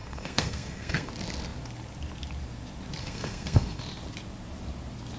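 Cat playing on the floor: a few soft thumps and taps, the loudest about three and a half seconds in, over a low steady hum.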